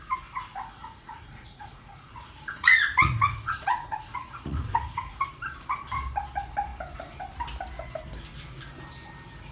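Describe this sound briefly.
Small puppy whimpering and yipping in short high cries over and over, with a few dull knocks in between.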